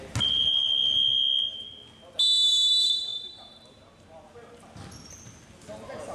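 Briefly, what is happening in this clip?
Two long referee's whistle blasts in a gym.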